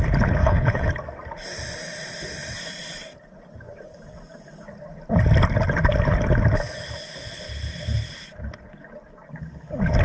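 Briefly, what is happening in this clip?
A scuba diver breathing underwater through a regulator: a bubbly rumble of exhaled air.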